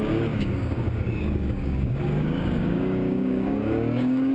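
Rally car's engine heard from inside the cabin, revving hard: the pitch falls and rises in the first two seconds, then climbs steadily before dropping sharply at the end.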